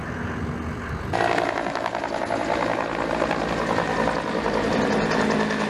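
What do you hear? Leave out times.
Firefighting helicopter with a two-bladed main rotor flying close overhead, slinging a water bucket on a longline: rapid rotor blade chop over a steady turbine whine.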